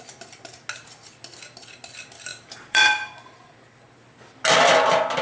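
A metal utensil scrapes and taps wet batter out of one mixing bowl into another, making many light clicks. About two and a half seconds in there is one sharp clink that rings briefly. Near the end comes a louder, rapid clattering of a whisk or utensil working against the bowl.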